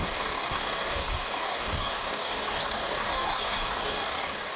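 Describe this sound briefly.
Volvo Olympian double-decker bus's rear-mounted diesel engine.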